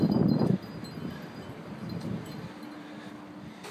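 Wind buffeting the microphone outdoors: a loud gust for under a second at the start, then a quieter steady hiss.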